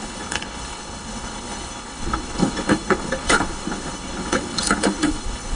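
Scattered light clicks and taps of metal parts being handled as a coiled-wire gun holder is fitted to the side of a desoldering station, with the sharpest click about three seconds in.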